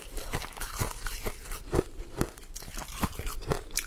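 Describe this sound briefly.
Close-up crunching and chewing of mouthfuls of purple crushed ice, a dense run of crackly crunches, with a metal spoon scooping into the ice in a plastic tub.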